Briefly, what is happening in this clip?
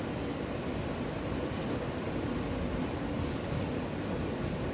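New York City subway car (F train) in motion, heard from inside the car.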